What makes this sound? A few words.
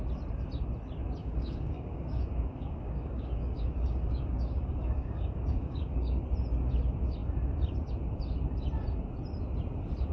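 birds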